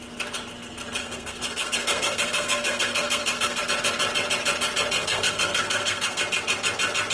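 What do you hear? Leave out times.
Scroll saw blade reciprocating through a sheet of polycarbonate, a fast, even mechanical chatter over a steady motor tone.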